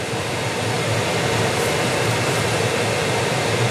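A fan running with a steady, loud rushing noise.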